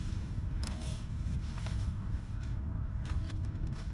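Rustling and scraping on a tent from someone touching it from outside: irregular clicks and scrapes over a steady low rumble.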